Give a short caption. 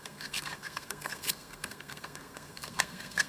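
Light, irregular plastic clicks and rattles from wiring-harness connectors and cables being handled and tucked into place by hand.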